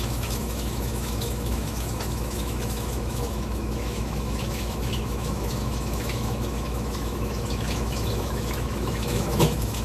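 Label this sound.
water tap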